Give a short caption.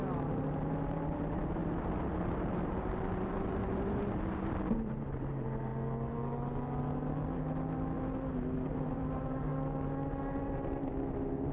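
Suzuki Hayabusa's inline-four engine running under way. The revs climb slowly and drop back several times as it shifts gear.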